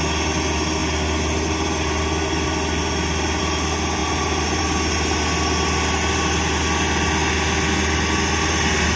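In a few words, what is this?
combine harvester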